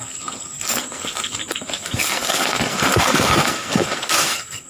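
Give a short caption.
Insects chirping and droning in the swamp grass: a steady high drone under repeated short trains of rapid chirps.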